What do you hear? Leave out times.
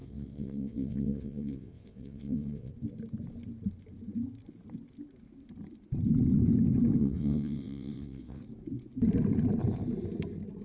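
Muffled underwater rumble of a diver's exhaled bubbles, heard through a camera housing.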